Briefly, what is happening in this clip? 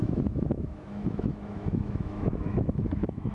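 2006 Dodge Ram 1500 pickup's engine idling, with wind buffeting and handling noise on the microphone for most of the first three quarters; in the last part the idle comes through as a steady, even low hum.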